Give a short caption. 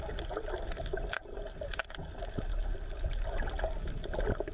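Muffled underwater water noise picked up by a camera held below the surface: a continuous rushing and gurgling that surges unevenly as the diver swims.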